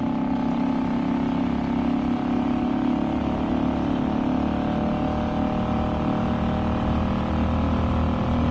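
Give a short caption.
Suzuki 2.5 hp single-cylinder four-stroke outboard motor running under throttle.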